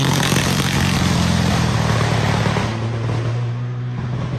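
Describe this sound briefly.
Rally car passing at speed on a stage road.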